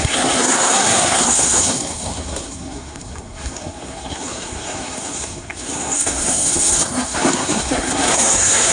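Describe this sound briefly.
Traxxas Slash 4x4 RC truck driving and sliding on loose dirt: its motor and tyres scrabbling in the dirt come and go in three louder passes, with short high-pitched tones repeating at one pitch over them.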